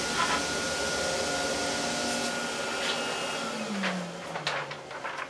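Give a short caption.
RTI Vortex 4200 wide-format Memjet printer running a test print.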